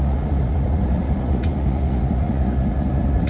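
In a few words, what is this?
diesel locomotive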